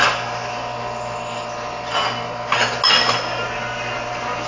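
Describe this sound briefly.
Sharp clinks and knocks of a small metal shot pitcher and espresso-machine fittings being handled, a few times, over a steady machine hum.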